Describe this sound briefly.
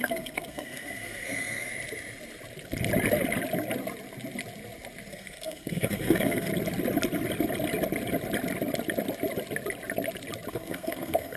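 Underwater bubbling from a scuba diver's exhaled breath, coming in long stretches with quieter gaps between them.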